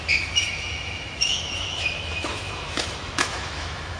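Tennis rally on an indoor hard court: sneakers squeak on the court in the first half, then comes a quick series of sharp ball hits and bounces, the loudest about three and a half seconds in, over a steady low hum.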